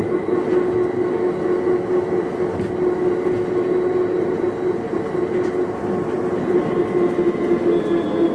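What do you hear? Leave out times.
Uijeongbu Light Rail rubber-tyred driverless train running at speed on its elevated guideway: a steady motor whine over rolling noise.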